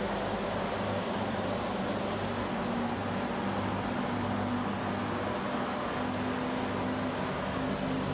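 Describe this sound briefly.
KiwiRail EF-class electric locomotive passing close by, giving a steady electric hum made of several held tones over a wide hiss.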